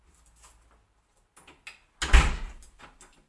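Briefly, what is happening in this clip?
A wooden front door closing: a few faint clicks of handling.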